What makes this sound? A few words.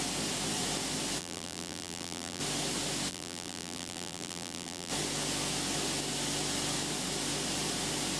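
race car engine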